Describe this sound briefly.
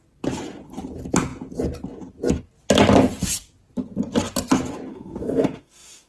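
Scissors snipping through layers of tulle against a cutting mat in short, irregular cuts, one after another.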